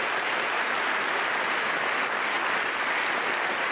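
Large studio audience applauding steadily.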